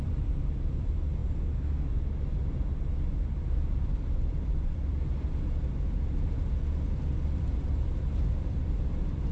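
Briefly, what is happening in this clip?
A car driving at a steady speed: a continuous low rumble of engine and tyres on the road, heard from inside the cabin.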